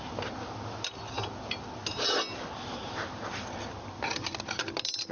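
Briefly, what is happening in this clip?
Rapid metal clicking and clinking from hand work on a rotary mower's slip clutch: steel plates, friction discs and hardware knocking together, in clusters of quick clicks.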